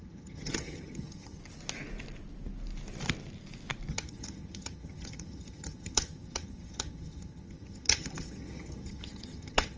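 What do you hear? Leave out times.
Close-miked handling sounds: nitrile-gloved fingers squeezing and rubbing a silicone pimple-popping practice pad, and a paper tissue crinkling. Soft rubbing swells and fades, with scattered sharp clicks.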